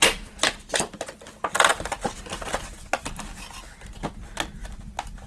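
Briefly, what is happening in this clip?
A small cardboard box of notepads and its plastic wrapping being opened by hand: a run of irregular clicks, taps and crackles.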